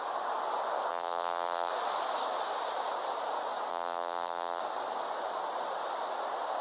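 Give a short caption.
Steady outdoor background noise: an even, continuous rushing hiss with a fainter high steady hiss above it, and no distinct events.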